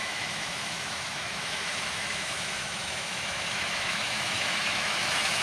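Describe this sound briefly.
Claas Lexion 7500 combine harvester running while cutting and threshing oilseed rape: a steady rushing mechanical noise that grows louder as the machine draws near, dips briefly.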